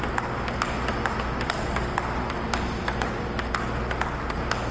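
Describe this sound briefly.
Table tennis rally.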